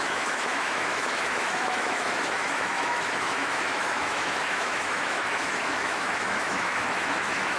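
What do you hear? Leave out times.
A string orchestra's final held chord fades away.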